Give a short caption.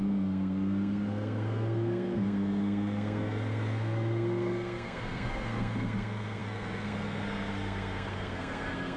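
Audi R8 V10 Plus's 5.2-litre V10 running on a rolling road through a factory Audi sports exhaust.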